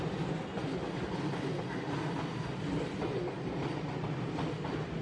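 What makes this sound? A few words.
train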